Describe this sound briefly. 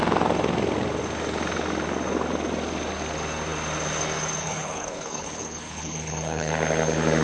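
Eurocopter Tigre attack helicopter flying a display pass.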